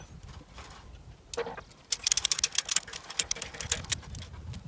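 Ratchet strap being worked: a fast run of sharp clicks lasting about two seconds, after a single knock about one and a half seconds in.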